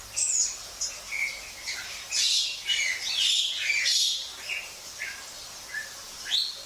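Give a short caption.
Greater green leafbird (cucak ijo) singing a long, rapid run of varied chirps and whistles, with a few short lulls.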